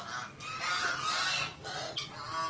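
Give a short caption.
A flock of domestic geese honking again and again, with calls overlapping.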